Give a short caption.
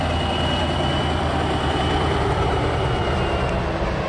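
Diesel engines of semi trucks and passing cars in a slow convoy, a steady run of engine rumble and road noise.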